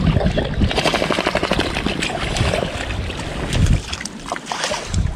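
A fly reel's click-and-pawl ratchet buzzing briefly, a quick even run of clicks lasting about a second, as line is pulled through it. Around it are rustling and knocks from handling the rod and line.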